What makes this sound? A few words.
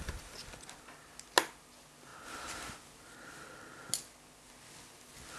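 breathing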